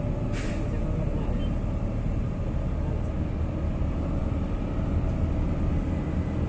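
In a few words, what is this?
bus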